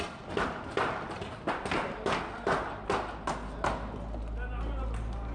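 A hammer knocking on wooden formwork as the timber shuttering is stripped from concrete columns: a quick run of sharp knocks, about two or three a second, that stops about three and a half seconds in. A low steady rumble follows near the end.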